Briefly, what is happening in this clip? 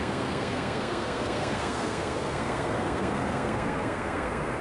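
Small ocean surf breaking and washing up a sandy beach.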